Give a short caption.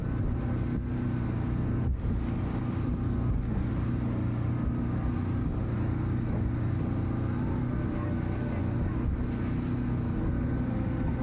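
Mercury outboard motor running steadily at speed under the load of a towed banana boat, with water rushing in the wake and wind noise on the microphone.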